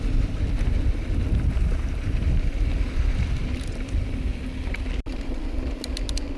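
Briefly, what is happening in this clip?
Mountain bike rolling on a dirt trail, filmed by an action camera on the bike: steady low rumble of wind buffeting the microphone and tyres and frame on the dirt.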